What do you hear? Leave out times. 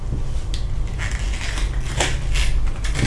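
Clear plastic packaging of laptop memory modules crinkling and clicking as it is handled, with scattered sharp clicks and stretches of crinkle.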